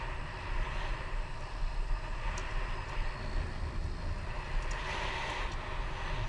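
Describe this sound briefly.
Wind rushing over a GoPro microphone on a moving bicycle, a continuous low rumble, with the bicycle's tyres rolling on the asphalt path.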